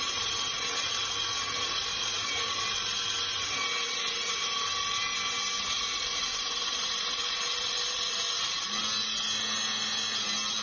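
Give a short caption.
Homemade table saw's DC 895 motor spinning a 6-inch circular saw blade with no load.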